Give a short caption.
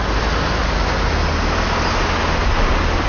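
Road traffic: a steady low engine rumble.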